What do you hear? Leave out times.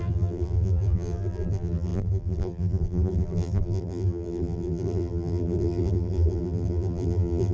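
Gravity (soapbox) kart with no engine rolling fast downhill on asphalt, heard from onboard.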